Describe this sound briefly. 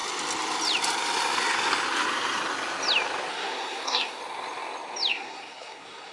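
Common tailorbird calling.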